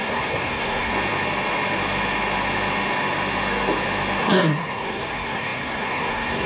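A steady machine hum and hiss, made up of several constant tones. A brief voice sound comes about four and a half seconds in.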